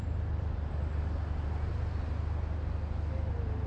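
City street ambience: a steady low rumble of road traffic under general outdoor noise.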